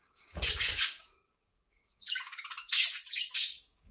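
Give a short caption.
A small flock of pet budgerigars chirping and chattering in short, scattered bursts with quiet gaps between: the contented sounds of happy budgies.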